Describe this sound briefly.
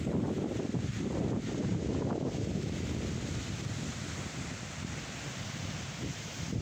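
Waves washing onto a sandy lakeshore with strong wind buffeting the microphone, a loud rushing noise heaviest in the low end.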